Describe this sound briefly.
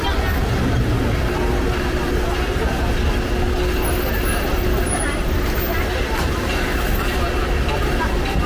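City street ambience: steady traffic noise with the voices of people passing by.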